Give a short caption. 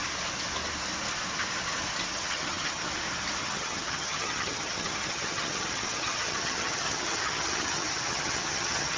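Heavy downpour: a steady, even hiss of rain falling on roofs, trees and a flooded street, with scattered sharper drop impacts.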